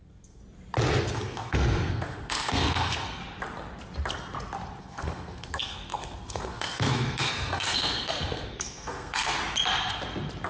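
Table tennis rally: the plastic ball clicking sharply off the bats and the table in quick succession, echoing in a large sports hall. It starts about half a second in, after near silence.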